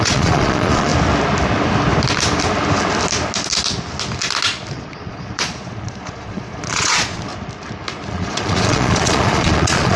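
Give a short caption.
Plastic courier packet lined with bubble wrap crinkling and crackling as it is handled and opened, with irregular crackles and rustles throughout.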